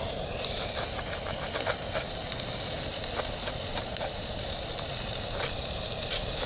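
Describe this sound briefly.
Sausages and meat sizzling on a portable gas grill: a steady frying hiss. A few light clicks of a knife cutting into a bread roll.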